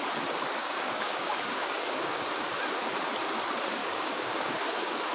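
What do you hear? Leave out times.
Clear, shallow river babbling over and around boulders in small rapids: a steady, unbroken rush of water.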